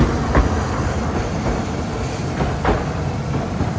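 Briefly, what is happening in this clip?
Hiroshima Electric Railway 800-series tram, a Mitsubishi armature-chopper-controlled streetcar, pulling away along street track. Its wheels knock sharply on the rails several times as it moves off.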